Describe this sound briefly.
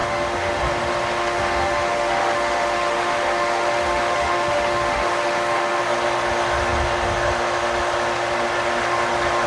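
Flotec 3/4 horsepower electric water pump running steadily with a motor hum, pumping water to build pressure in the pressure tank while a faucet is open.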